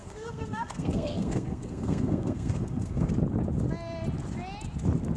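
A horse's hooves beating on sand arena footing in a steady gait as it is ridden around the ring toward a small jump.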